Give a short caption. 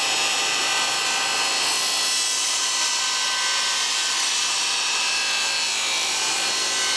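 Old cast-iron table saw with an induction motor running at full speed with a steady high whine, its circular blade ripping lengthwise through a thick wooden beam as it is fed along the fence with a push stick.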